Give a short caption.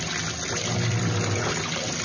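Electrolux LT12F top-loading washing machine agitating during its rinse cycle.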